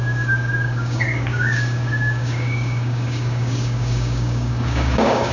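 A person whistling a few short, gliding notes, then a single sharp knock about five seconds in, over a steady low hum.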